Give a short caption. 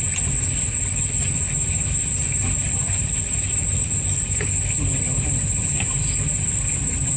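Riverside outdoor ambience: a steady low rumble under a continuous high, thin insect whine, with a few short clicks and rustles as the catch and net are handled.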